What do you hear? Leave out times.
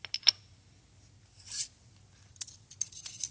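Thin steel strips and parallels being handled and set into a steel milling vise.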